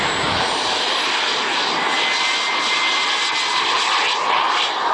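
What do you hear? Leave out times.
RC model jet's turbine engine running at high power with a steady, loud rushing hiss as the model accelerates down the runway and lifts off.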